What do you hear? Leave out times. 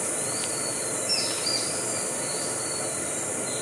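Rainforest ambience.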